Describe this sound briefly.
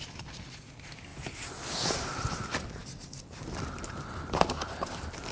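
Handling of a backpack's side pocket and nylon compression strap: fabric rustling and webbing being pulled.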